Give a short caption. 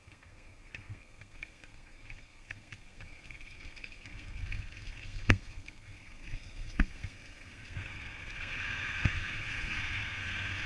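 Specialized Stumpjumper mountain bike riding down a gravel singletrack: tyres rumbling on the trail and the bike rattling.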